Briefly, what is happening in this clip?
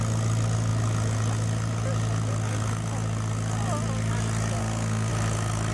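Tractor engines idling steadily: an even low hum with no revving, and indistinct voices in the background.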